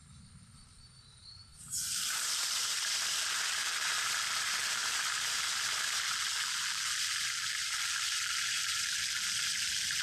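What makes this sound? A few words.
frying fish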